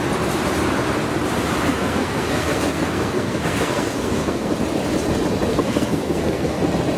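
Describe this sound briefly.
Freight train's covered hoppers and tank cars rolling past at close range: a steady rumble of steel wheels on rail, with repeated clicks as the wheels pass over the track.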